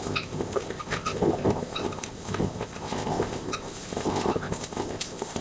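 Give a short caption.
Pony-drawn iBex carriage moving over a rough, rutted track: a continuous rattling and clattering, dense with sharp knocks from the wheels and frame.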